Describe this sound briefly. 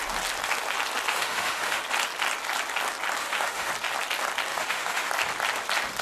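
Theatre audience applauding.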